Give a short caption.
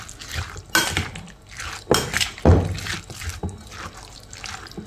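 A metal fork stirring shredded cabbage and grated carrot into a thick mayonnaise dressing in a glass bowl: soft, wet squelching and rustling, with a few sharp clinks of the fork against the glass.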